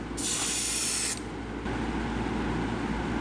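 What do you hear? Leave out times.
Primer being sprayed onto a resin fishing lure in repeated hissing bursts.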